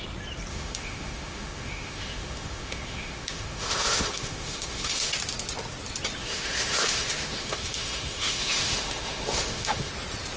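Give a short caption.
Wood fire crackling quietly, with a few sharp pops and soft rustling.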